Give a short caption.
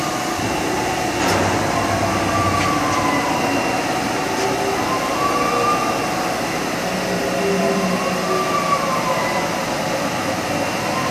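1995 Haas VF6 vertical machining centre running a cycle. Over its steady machine hum.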